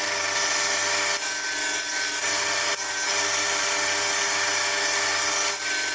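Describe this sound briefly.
Belt grinder with a fine 120-grit belt grinding a steel knife blank held in a sliding jig: a steady hiss of abrasive on steel over the motor's whine.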